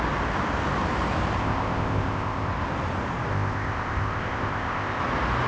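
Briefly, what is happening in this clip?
City road traffic.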